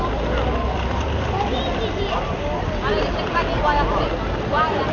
Piazza Maggiolini, Parabiago, gente che parla
Gente che parla in piazza al termine di una calda giornata estiva
24 June, 21:37